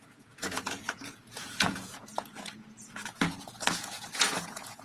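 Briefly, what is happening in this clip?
Small knife slicing packing tape on a cardboard box and the flaps being torn and pulled open, a quick run of scratches, scrapes and cardboard rustles with a few sharper snaps, played sped up.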